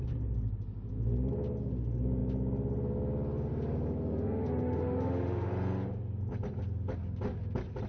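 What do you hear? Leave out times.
Scion FR-S's 2.0-litre flat-four boxer engine through a Tomei full titanium exhaust, headers and joint pipe, heard from inside the cabin, revving up and down through gear changes.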